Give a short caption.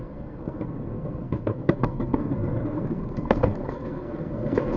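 Longboard wheels rolling on an asphalt path.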